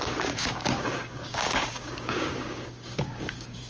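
Plastic card-sleeve pages in a ring binder crinkling and rustling as they are handled and turned, with scattered light clicks and taps.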